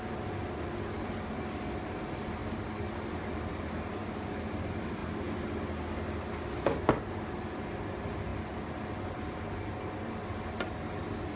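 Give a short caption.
Steady machine hum with several steady tones, over which a bent aluminium composite panel box is handled on a workbench, giving a few sharp knocks and clicks.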